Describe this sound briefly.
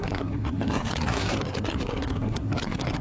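Motorcycle engine running steadily at cruising speed, heard from the bike under heavy wind buffeting on the microphone.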